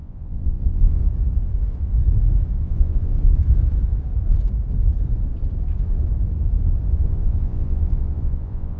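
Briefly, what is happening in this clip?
Wind buffeting an outdoor microphone.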